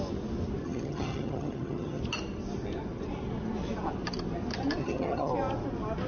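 Spoons and ceramic dishes clinking a few times, mostly in the second half, over a steady low hum of restaurant background noise, with faint voices near the end.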